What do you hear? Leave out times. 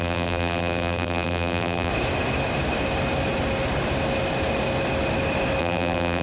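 British Rail Class 20 diesel locomotive running as it passes slowly at close range, with a steady high whistle over the engine noise.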